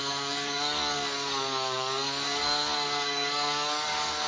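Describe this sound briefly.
Stihl MS 271 two-stroke chainsaw running at high revs as it cuts into a wooden log.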